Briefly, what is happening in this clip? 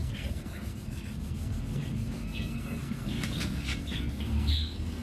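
Microfiber cloth rubbed in steady circles over waxed car paint, buffing off dried wax, with a continuous rubbing noise close to the microphone.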